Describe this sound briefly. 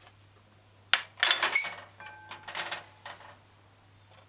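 Kitchenware being handled on a countertop: a steel knife, a glass bowl and a ceramic plate clattering and clinking as they are picked up and set down, in a handful of short bursts, some with a brief ring. A faint steady low hum sits underneath.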